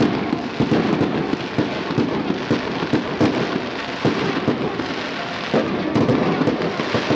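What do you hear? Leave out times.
Aerial fireworks display: a continuous barrage of crackling and popping as many comets and shells launch and burst in quick succession, with no pause.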